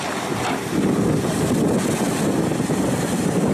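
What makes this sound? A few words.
amphibious bus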